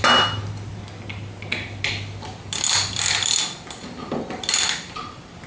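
Wrench tightening the plastic top caps of a RockShox Quadra 21R suspension fork: short bursts of metallic clicking, roughly one every second.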